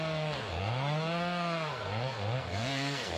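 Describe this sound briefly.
Two-stroke Stihl chainsaw cutting through a white pine log.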